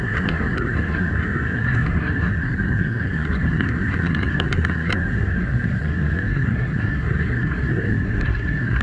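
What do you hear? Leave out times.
A vehicle driving steadily along a road: engine and road noise as one constant, unchanging drone.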